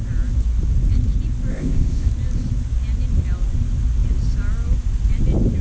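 Wind buffeting an action camera's microphone: a steady, fluctuating low rumble that covers the scene, with faint distant voices under it.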